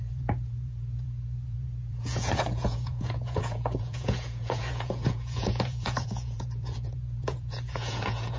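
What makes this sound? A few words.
book pages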